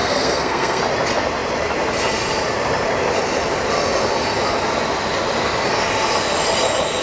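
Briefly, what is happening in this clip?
Intermodal freight cars loaded with highway trailers rolling past on a curve: a steady rumble of steel wheels on rail.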